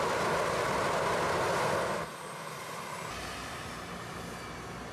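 Jet go-kart's turbine engine running with its afterburner lit, a loud steady roar that cuts off suddenly about two seconds in. The engine then winds down with a fading, slowly falling whine.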